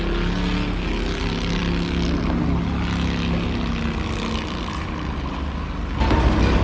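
Thai longtail boat engine running with a steady drone across the water. About six seconds in, a louder, rougher noise joins it.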